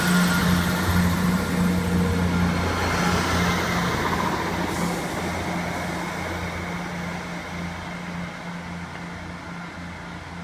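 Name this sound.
diesel train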